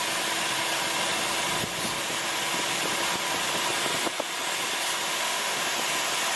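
Steady rush of airflow over an engineless Duo Discus glider's canopy, heard inside the cockpit in flight, with a thin steady tone running through it.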